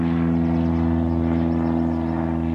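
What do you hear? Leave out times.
Cessna 172 Skyhawk flying overhead: its single piston engine and propeller make a steady drone of low, evenly spaced tones.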